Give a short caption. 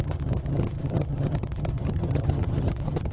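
Car driving along a road, heard from inside the cabin: a steady low rumble of engine and tyres, with crackling wind noise on the microphone.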